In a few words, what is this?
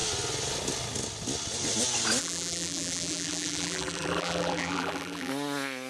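ATV engine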